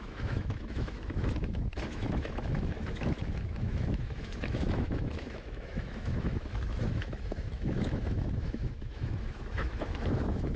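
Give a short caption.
Wind buffeting the microphone: a constant low rush that keeps swelling and dipping.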